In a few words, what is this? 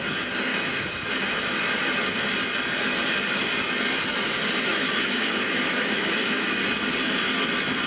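steam locomotive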